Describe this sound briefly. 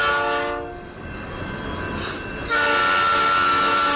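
Diesel locomotive air horn sounding for the grade crossing.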